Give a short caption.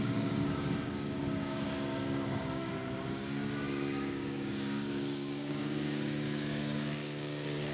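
Engine of a radio-controlled profile 3D aerobatic model plane running in flight, its pitch rising and falling with the throttle.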